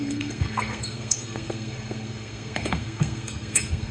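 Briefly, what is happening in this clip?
Soapy water splashing and dripping in a plastic basin as a baby monkey is washed by hand: a handful of short, sharp splashes over a steady low hum.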